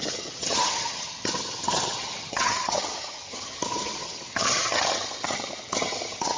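Pickleball rally: sharp pops of paddles striking the hollow plastic ball, about two a second, each echoing in a large hall.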